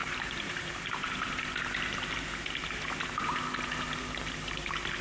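Water splashing and bubbling in a scale-model wave basin, many small irregular drips and bubble blips, over a faint steady low hum.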